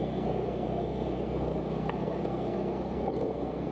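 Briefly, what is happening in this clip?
Steady wind and road noise from riding a bicycle.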